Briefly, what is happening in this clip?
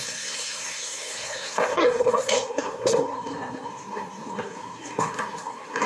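Tuna steaks sizzling on an electric grill pan as they are brushed.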